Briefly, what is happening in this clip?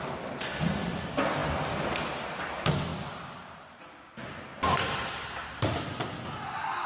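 Skateboard wheels rolling over the ramps of an indoor skate park, with repeated sharp clacks and thuds as the board hits the ramps, pops and lands.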